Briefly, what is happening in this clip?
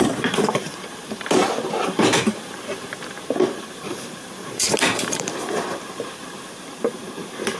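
Irregular clicks and soft knocks, a dozen or more short ones scattered through, with no steady sound beneath them.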